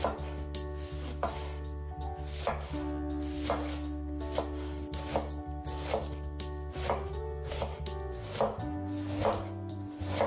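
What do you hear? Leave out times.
Chef's knife slicing through a head of white cabbage on a wooden cutting board, shredding it thinly.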